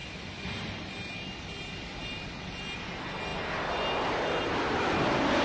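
Terex backhoe loader's diesel engine running with a low rumble, growing steadily louder over the second half.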